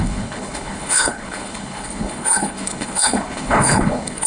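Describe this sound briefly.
Kitchen knife chopping fresh coriander on a wooden chopping board.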